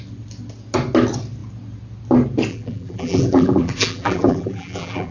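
Close-up mouth sounds of eating saucy barbecue chicken: irregular wet chewing and lip-smacking, coming in short clusters from about a second in.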